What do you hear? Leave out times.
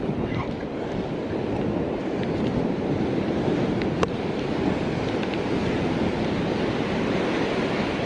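Ocean surf washing steadily on the beach, with wind on the microphone.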